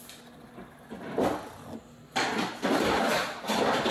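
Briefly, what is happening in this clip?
Kitchen handling noises.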